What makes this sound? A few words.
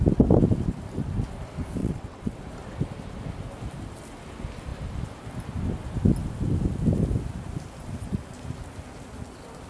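wind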